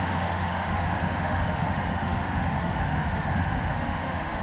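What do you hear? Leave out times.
Hot-air airship's engine-driven propeller droning steadily as the airship flies low past, with wind rumbling on the microphone.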